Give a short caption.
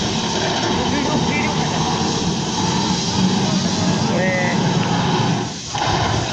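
Loud continuous rushing noise as a tanker truck crashes and slides to a stop, with men shouting over it; no single impact stands out.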